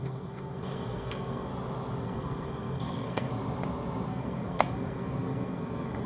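TIG welding arc on thin stainless steel at low current (22 amps): a steady low hum with a faint hiss. Three sharp clicks sound a second or two apart.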